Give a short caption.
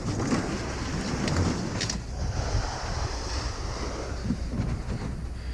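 Scrap metal pieces being handled and tossed off a trailer onto a scrap pile: a series of metal clanks and clatters at irregular intervals, with a steady low rumble underneath.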